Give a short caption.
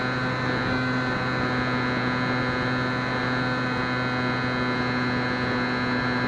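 Electric motor and propeller of a HobbyZone Champ RC plane running steadily in flight, heard from a keychain camera on the plane.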